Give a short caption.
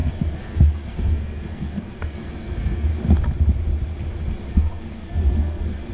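Rushing whitewater of a river rapid heard from an inflatable kayak, with wind buffeting the microphone as a steady low rumble. A few short thumps from paddle strokes and the boat in the waves.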